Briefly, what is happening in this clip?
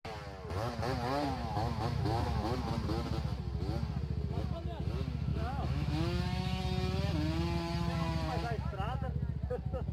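Several dirt bike engines idling and revving in mud, the pitch swinging up and down with the throttle.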